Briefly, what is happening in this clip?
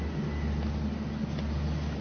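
Steady low machine hum with a hiss over it, and a couple of faint knocks.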